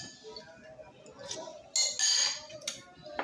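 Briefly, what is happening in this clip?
Metal spoon clinking and scraping against a soup bowl.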